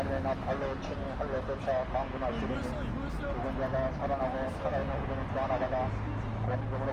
대한민국 서울특별시 강남역 - Gangnam Station, A Preacher on the Road
Gangnam Station, A Preacher on the Road
강남역, 길거리 전도사
4 October 2019